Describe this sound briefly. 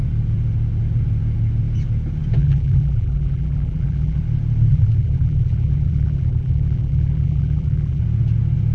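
A military truck's engine running at low speed during slow manoeuvring, heard from inside the cab as a steady low rumble that swells and eases slightly.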